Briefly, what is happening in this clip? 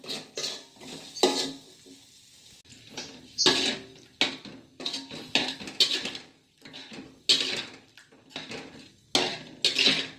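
Metal spatula scraping and knocking irregularly against an aluminium wok while a spice paste is stir-fried.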